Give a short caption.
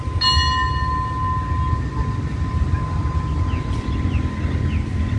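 Station bell ringing: a tone already fading.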